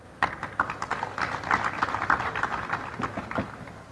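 Audience applauding: a dense patter of hand claps that starts about half a second in and dies away near the end.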